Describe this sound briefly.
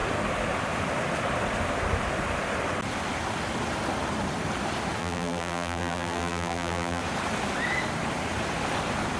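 Steady outdoor background hiss with faint, indistinct human voices mixed in; no sound from the chimpanzees stands out.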